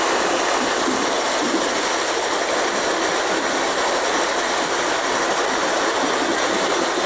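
Shallow stream running over stones: a steady, even sound of flowing water.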